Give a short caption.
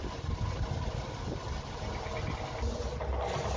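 Sandpaper rasping over a carved wooden clock face in quick rhythmic strokes, over a steady low motor hum.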